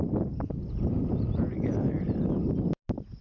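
Loud low rumble of wind and handling noise on a camcorder microphone while moving outdoors, with some faint, indistinct speech. The sound drops out abruptly about two and a half seconds in, at an edit.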